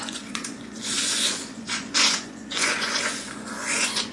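Close-up eating sounds of a person biting and chewing lobster held in the hands, coming as about half a dozen short, irregular mouth noises.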